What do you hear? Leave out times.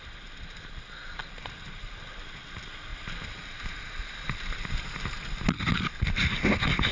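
Mountain bike rolling fast down a dirt and gravel trail: tyre noise and wind on the microphone with the frame and chain rattling over bumps.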